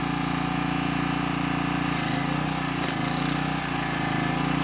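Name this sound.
drill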